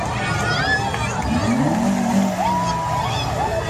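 A car engine revs briefly about halfway through, its pitch rising, over the chatter and calls of a crowd.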